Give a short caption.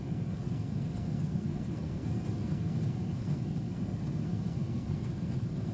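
Steady jet airliner cabin noise during the climb after takeoff: a low, even drone of engines and rushing air, with a faint steady tone above it.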